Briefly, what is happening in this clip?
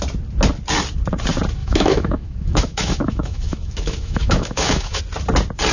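Shovel digging out yellow flotation foam from an aluminum boat hull: the foam crunches and crumbles and the blade scrapes, in quick irregular strokes throughout.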